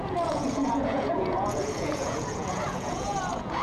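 Rappel rope running fast through a self-braking descender, a steady rasping hiss as the rappeller slides down, with faint voices behind it.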